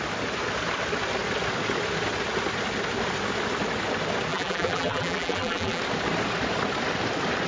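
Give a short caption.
Waterfall running: a steady, even noise of falling and flowing water with no breaks.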